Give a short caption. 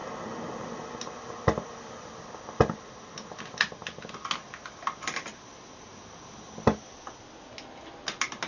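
Lighter clicking repeatedly in irregular runs of sharp clicks while relighting the gas burner of a Mamod SP7 model steam engine.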